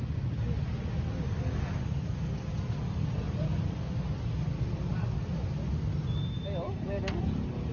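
Steady low rumble of street traffic, with faint voices about six and a half seconds in.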